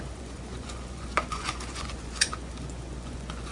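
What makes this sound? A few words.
yarn handling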